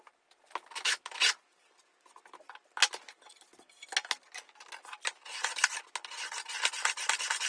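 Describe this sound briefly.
Hand plane shaving wood from the edge of a board, stroke after stroke.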